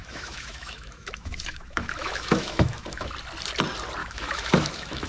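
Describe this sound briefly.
Kayak paddle strokes: paddle blades dipping and splashing in the water.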